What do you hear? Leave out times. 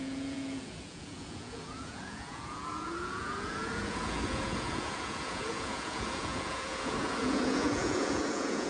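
Autec car wash machinery running: a steady multi-tone hum of motors and pumps while the brushes work on a car.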